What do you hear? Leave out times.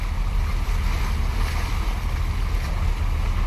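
Wind buffeting the microphone with a steady low rumble, over choppy seawater washing against concrete breakwater blocks.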